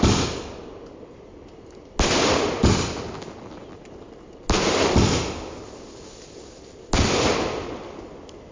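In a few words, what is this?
fireworks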